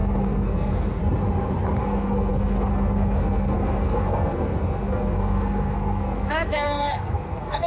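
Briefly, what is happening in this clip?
Inside a Palembang LRT electric train under way: steady running noise of wheels on rail with a constant low hum.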